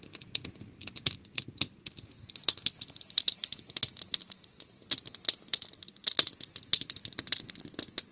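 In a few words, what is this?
frying bacon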